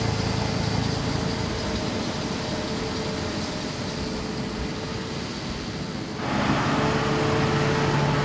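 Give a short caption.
Tractor engine and Vermeer round baler running in the hay field, a steady mechanical drone with a few held tones.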